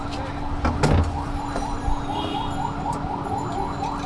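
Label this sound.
siren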